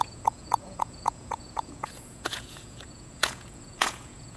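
Two sharp slaps about half a second apart near the end, a hand coming down on a paper instruction sheet lying on concrete. Before them, a repeated short animal call, about four a second, fades out about two seconds in. A steady high insect drone runs underneath throughout.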